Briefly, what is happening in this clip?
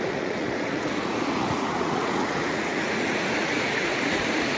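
Steady rushing of a shallow mountain river flowing over rocks.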